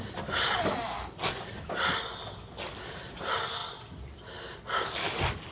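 A woman gasping for breath: a run of short, strained breaths at uneven intervals, a couple of them sharp, catching intakes. The breathing is laboured, and she puts it down to a rib she says is broken.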